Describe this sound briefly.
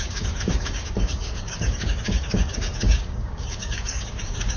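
Small soft wire brush scrubbing the aluminium deck of a Toyota 2TZ-FE cylinder head in rapid, scratchy strokes. The head is being cleaned so it can be checked for cracks.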